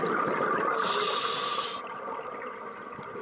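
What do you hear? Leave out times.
Scuba diver breathing underwater through a regulator: a short hiss on each inhale.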